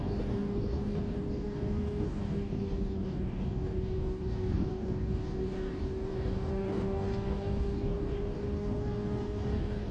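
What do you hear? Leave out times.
Suzuki GSX-R1000's inline-four engine running at a steady highway cruise, its pitch dipping slightly a few times, under heavy wind and road noise.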